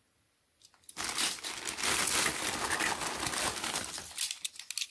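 Thin plastic bag crinkling and rustling as hands rummage through it among loose toy cars, starting about a second in and ending with a few sharp clicks.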